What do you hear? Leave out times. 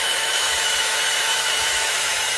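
A 20-year-old KitchenAid stand mixer's motor and gears running, under repair for a speed control fault.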